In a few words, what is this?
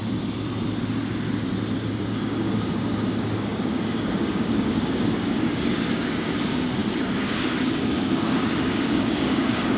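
jet engine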